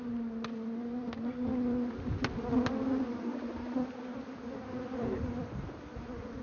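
Honeybees buzzing around an opened hive, one flying close with a steady hum that wavers slightly in pitch. A few light clicks in the first three seconds.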